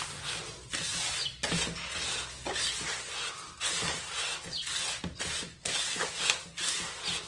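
Hands rubbing coarse semolina against the sides of a plastic bowl, working olive oil into the grains: a repeated grainy rustle, a stroke about every half second.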